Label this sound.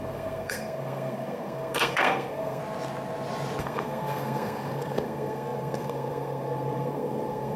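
MIG welder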